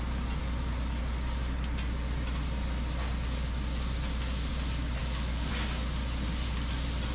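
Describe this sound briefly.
Diced meat and onions sizzling on a flat-top griddle, over a loud, steady low machine hum. A spatula scrapes the griddle now and then.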